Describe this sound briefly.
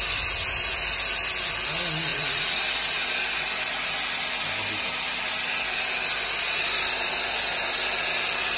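Hair dryer running steadily, a loud even hiss of blown air.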